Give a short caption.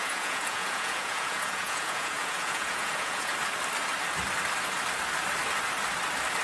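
Steady rain falling, a dense even hiss of drops.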